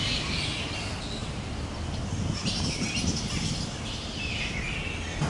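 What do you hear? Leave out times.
A roosting colony of spectacled flying foxes calling: many overlapping high-pitched calls all through, over a low background rumble.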